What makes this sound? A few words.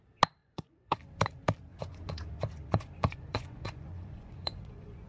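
mortar and pestle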